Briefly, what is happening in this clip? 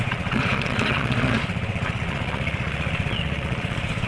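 A small engine running steadily at idle.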